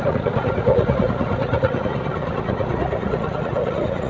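Gasoline tamping rammer compacting loose soil: its small single-cylinder engine running steadily, with the rapid, even pounding of the rammer foot on the ground.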